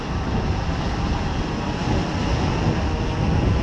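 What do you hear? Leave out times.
Wind buffeting the microphone.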